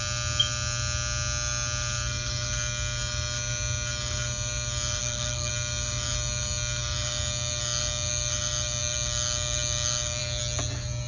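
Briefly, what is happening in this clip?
Electric hair clippers running with a steady buzz while cutting hair close to the head.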